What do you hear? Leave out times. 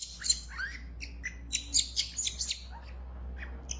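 Baby pig-tailed macaque crying: two bouts of rapid, shrill screeches.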